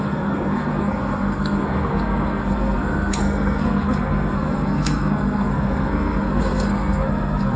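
A thin blade scoring lines into a bar of soap, a soft steady scraping with a few sharp clicks from about two and a half seconds in, over a constant low hum.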